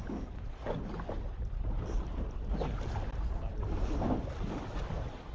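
Wind rumbling on the microphone aboard a fishing boat at sea, a steady low roar with faint, indistinct sounds over it.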